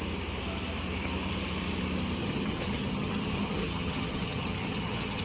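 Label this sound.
songbird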